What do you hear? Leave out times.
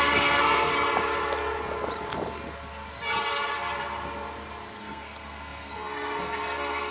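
Air horn of an approaching Norfolk Southern GP59 diesel locomotive sounding in long drawn-out blasts.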